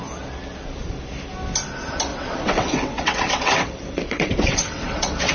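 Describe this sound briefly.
Irregular clicks, taps and clatter of small hard parts and tools being handled on a workbench, with a few sharper knocks scattered through.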